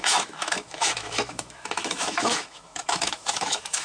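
Scissors snipping paper, an irregular run of short, sharp clicks.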